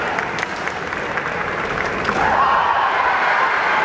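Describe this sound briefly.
Kendo fencers' long, wavering kiai shouts over the steady din of a crowded gymnasium, with a few sharp clacks of bamboo shinai.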